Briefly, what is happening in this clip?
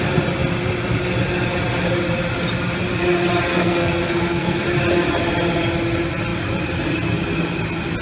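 Freight train's tank wagons rolling past close by: steady wheel-on-rail noise with a sustained hum.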